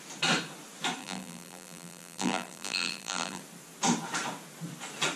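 Irregular metallic clinks and knocks as hands and tools work on a convertible car's soft-top roof frame, one clink about halfway through ringing briefly.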